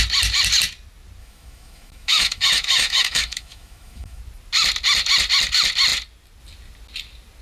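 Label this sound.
airsoft gun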